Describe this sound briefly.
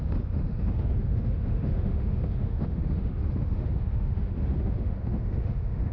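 A boat motor running steadily while the boat travels over water, its drone partly covered by loud wind noise buffeting the microphone.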